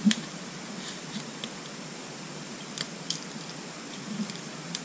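A few faint, scattered small metal clicks and scrapes: a feeler gauge and valve adjuster being worked against the rocker of a Suzuki GN250 cylinder head while the valve clearance is set. Between them there is only low room noise.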